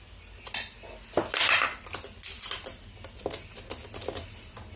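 Small plastic and metal parts of an RC car's front suspension clicking and knocking as they are handled and fitted, with a louder clatter about one and a half seconds in and lighter scattered clicks after it.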